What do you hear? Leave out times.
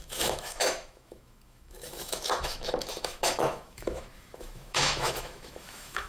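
Kitchen knife slicing a green bell pepper into thin strips on a plastic cutting board: irregular sharp taps of the blade against the board.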